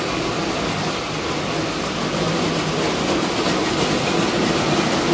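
Model trains running on the layout's metal track, a steady rumbling whir that grows a little louder toward the end.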